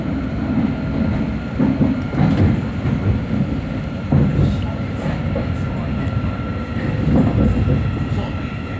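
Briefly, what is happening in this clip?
Cabin noise of a Thameslink Class 700 electric multiple unit on the move: a steady low running rumble with irregular knocks from the wheels and track, and a faint steady whine above it.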